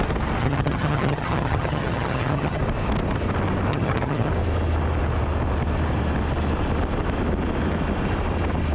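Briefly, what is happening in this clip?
Motorcycle riding at speed: wind buffeting the microphone over the steady drone of the engine.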